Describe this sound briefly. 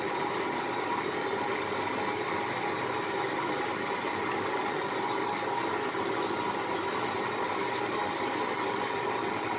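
Handheld butane torch on a gas canister, its flame jetting steadily into a crucible to melt silver: a constant hiss that holds at the same level throughout.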